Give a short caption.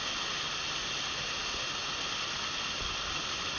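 Waterfall rushing over rocks: a faint, steady hiss that does not change.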